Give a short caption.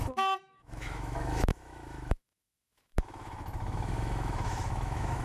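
Royal Enfield Himalayan's 411 cc single-cylinder engine running at low speed as the bike is ridden over rough grass, with wind on the microphone.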